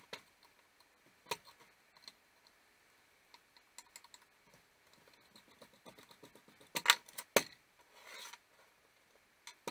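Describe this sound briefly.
Hand tools and small metal chainsaw parts clicking, clinking and knocking irregularly as the housing of a 1958 McCulloch Mac 35A chainsaw is taken apart.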